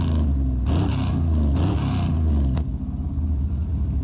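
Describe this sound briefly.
Chevrolet C10 pickup's engine, just converted from carburettor to fuel injection (EFI), heard at the exhaust idling steadily.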